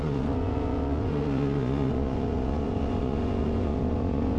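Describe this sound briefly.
Yamaha Raptor 660 ATV's single-cylinder four-stroke engine running under way. The engine note falls in the first part.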